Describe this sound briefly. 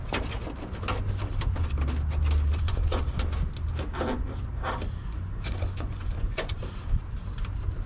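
Scattered clicks, rattles and brief squeaks of hands working plastic and metal truck parts, feeling for the wiring harness behind a headlight in the grille. A low steady rumble runs underneath.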